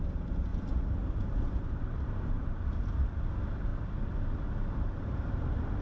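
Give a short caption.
Car engine and road noise heard from inside the cabin while driving, a steady low rumble with the engine note rising and falling as the speed changes.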